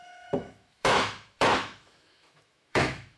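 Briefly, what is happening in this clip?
Pine tongue-and-groove board being knocked and worked into place around an outlet box: a long run of sharp wooden knocks.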